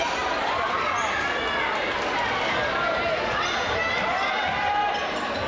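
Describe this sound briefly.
Sounds of a basketball game in play on a hardwood gym court: the ball dribbling, with overlapping voices of players and spectators.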